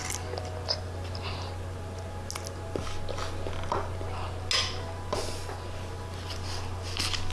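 A child chewing spaghetti, with small mouth noises and a few light clicks, over a steady low hum.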